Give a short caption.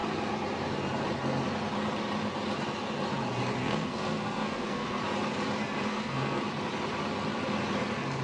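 Mini pulling tractor's engine running loudly and steadily, its pitch shifting slightly now and then.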